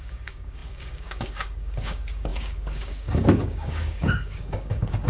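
Plastic fender liner and bumper edge being flexed and handled by hand: scattered light clicks and rustles of plastic.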